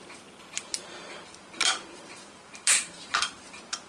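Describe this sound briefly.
Sharp clicks and knocks as whole spices are dropped into an electric blade coffee grinder and its lid is handled.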